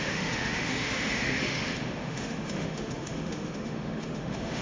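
Grooming shears snipping the hair on a Bichon Frise's muzzle: a run of light, quick clicks, most distinct from about two seconds in, over faint steady room noise.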